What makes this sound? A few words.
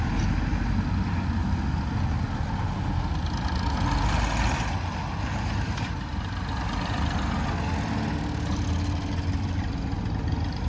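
tractor engine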